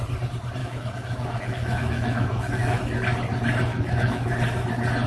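Electrolux LT08E Turbo Agitação top-loading washing machine running mid-cycle: a steady low motor hum with water churning in the tub, getting gradually a little louder.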